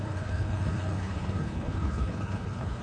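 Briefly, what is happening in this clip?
Komatsu PC600LC-8 excavator's six-cylinder diesel engine running under hydraulic load, with a steady pump whine whose pitch shifts as the arm and bucket curl in and the upper structure swings.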